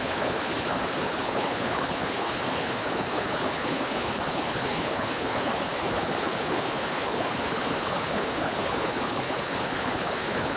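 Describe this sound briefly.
Small waterfall on a steep boulder creek, white water pouring over rock close to the microphone: a loud, steady rushing that doesn't change.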